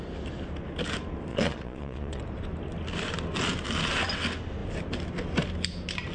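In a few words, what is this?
box cutter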